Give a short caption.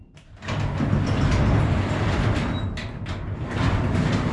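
Large door of an equipment shed being opened.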